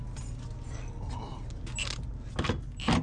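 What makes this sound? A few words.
impact wrench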